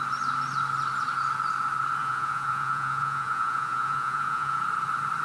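A chorus of periodical cicadas singing in a meadow: one steady, unbroken drone, with a faint low hum under it for the first half.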